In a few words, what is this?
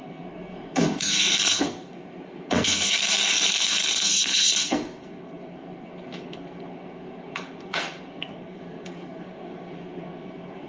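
power tool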